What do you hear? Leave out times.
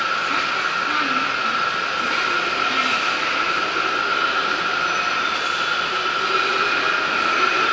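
Station platform sound of trains: a steady mechanical hum with faint distant voices.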